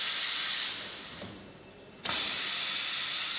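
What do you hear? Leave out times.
Pneumatic chisel mortiser cycling on compressed air.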